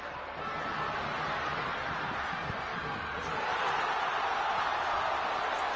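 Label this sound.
crowd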